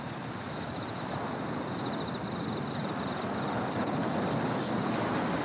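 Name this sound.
cricket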